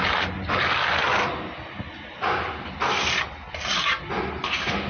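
Trowel scraping thick texture paint onto a rendered wall in a series of short strokes, each under a second, with brief pauses between them.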